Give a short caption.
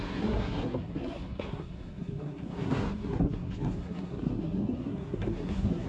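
Wind buffeting the action camera's microphone as a snow kneeboard is towed at speed over snow, with the rush of the board over the snow and scattered knocks from bumps. Under it, a steady low engine drone comes and goes from the Polaris Hammerhead GTS 150 go-kart pulling on the tow rope ahead.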